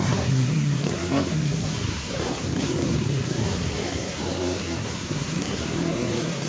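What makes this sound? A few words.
motorcycle engine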